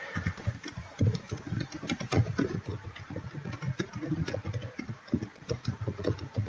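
Typing on a computer keyboard: an uneven run of quiet key clicks, several a second.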